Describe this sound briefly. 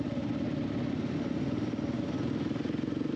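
Motorcycle engine running steadily while riding at a constant speed on the road, with an unbroken hum and no sharp revving.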